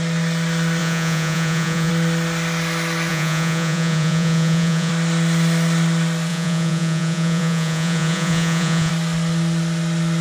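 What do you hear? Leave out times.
Festool random orbital sander running steadily with its pad pressed against a boat hull.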